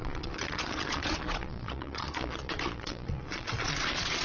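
Thin plastic bag crinkling and rustling as a spatula pushes whipped cream filling into it. There is a dense run of crackles from about half a second in.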